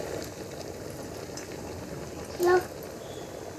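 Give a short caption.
Semolina-cake (suji pitha) batter deep-frying in hot oil in a steel kadai, a steady sizzle with a few brief louder bursts.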